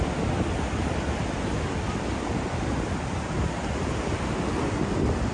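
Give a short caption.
Ocean surf washing onto the beach, mixed with wind buffeting the microphone: a steady, low rushing noise with no distinct events.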